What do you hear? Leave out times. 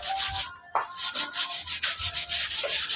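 Hand sanding of the wooden table top of a sewing machine cabinet.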